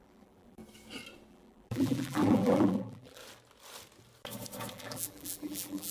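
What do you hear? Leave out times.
Kitchen handling noises: scattered clinks and knocks of dishes and utensils.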